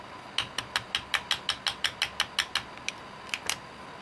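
Loose batteries knocking inside a metal flashlight tube as it is shaken, a quick run of about a dozen sharp clicks at roughly six a second, then two more near the end. The rattle is the sign of batteries too narrow for the tube, which lets the light blink or go out.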